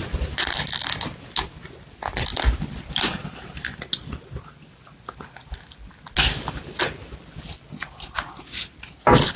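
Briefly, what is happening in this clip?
Plastic drinking straws and clear sticky tape handled on a hard tabletop: irregular crinkles, taps and clicks, with short scratchy bursts of tape being pulled and pressed down.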